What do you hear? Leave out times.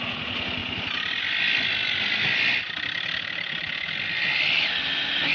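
Mahindra 595 Turbo tractor's diesel engine working hard while pulling a heavily loaded soil trolley through loose dirt.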